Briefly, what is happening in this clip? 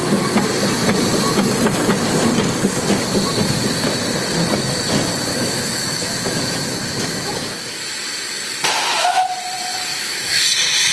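Narrow-gauge steam locomotives in steam, hissing.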